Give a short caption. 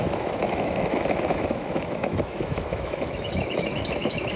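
Skateboard wheels rolling steadily while coasting downhill on rough, cracked asphalt, a continuous rumble with many small clicks as the wheels cross the cracks.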